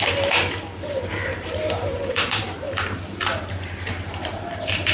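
Crisp fried fuchka (pani puri) shells cracking and crunching in a few short, sharp crackles, the loudest about half a second in and just before the end.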